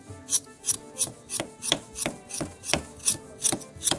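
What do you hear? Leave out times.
Small knife cutting through a raw potato held in the hand, peeling it stroke by stroke.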